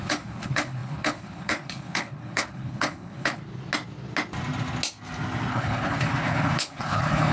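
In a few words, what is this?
hammer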